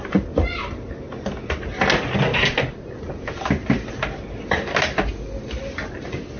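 Handling sounds of a laptop and a magnetic clip-on portable monitor being fitted to the back of its lid: a string of sharp plastic clicks and knocks, with a short wavering squeak about half a second in.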